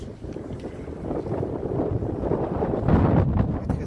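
Wind buffeting the microphone, a gusty rumble that builds and is loudest about three seconds in.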